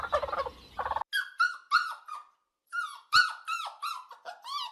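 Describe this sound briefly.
Farm animals calling one after another.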